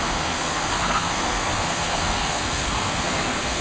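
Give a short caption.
Steady rushing roar of Horsetail Falls, water falling and splashing into its pool, holding an even level throughout.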